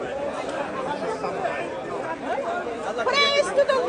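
Background chatter of several people talking at once, with one clearer voice coming in near the end.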